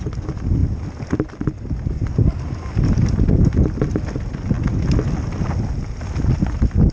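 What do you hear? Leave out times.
Mountain bike ridden fast down a bumpy dirt singletrack: tyres rumbling and the bike rattling and knocking irregularly over bumps, with wind buffeting the helmet-mounted microphone.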